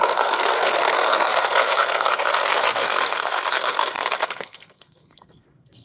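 Many glass marbles rolling and clattering down the wavy grooves of a wooden marble slope and spilling into a plastic toy jeep: a dense rattle of clicks that stops about four and a half seconds in, once the tracks have run empty.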